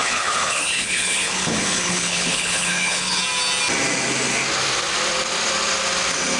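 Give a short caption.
Electric angle grinder grinding steel: a harsh continuous rasp over a faint steady whine, its pitch shifting a few times as the disc is pressed into the metal.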